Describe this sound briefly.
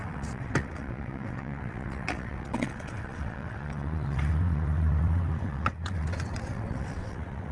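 Wheels rolling on concrete with sharp clacks and knocks from skate or scooter tricks on rails, set against a steady traffic hum.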